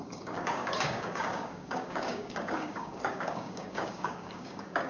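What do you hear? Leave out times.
Table tennis balls clicking off bats and tables: scattered taps from neighbouring tables.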